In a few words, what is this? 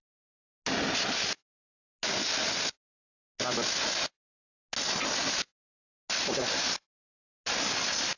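cutting torch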